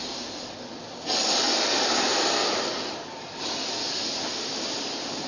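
Steam hissing from a hot, standing Durango & Silverton K-36 Mikado steam locomotive, No. 481. It comes in surges: a loud surge about a second in that eases off, a short lull, then steadier hissing.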